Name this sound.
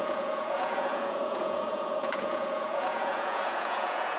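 crowd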